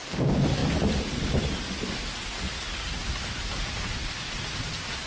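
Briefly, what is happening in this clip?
A ringing guitar chord fades out.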